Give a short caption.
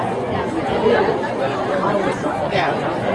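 Several people chatting at once, voices overlapping, none of it clear speech.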